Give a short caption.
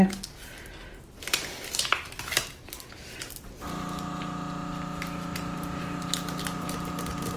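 Adhesive vinyl and transfer tape crinkling and crackling in short bursts as the design is peeled off its backing sheet.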